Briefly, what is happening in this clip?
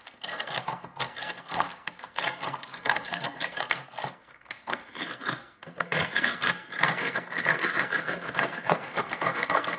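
A flat-tipped screwdriver scraping and chipping thick rust crust off a corroded First World War Mannlicher ersatz bayonet, in runs of quick gritty strokes broken by short pauses.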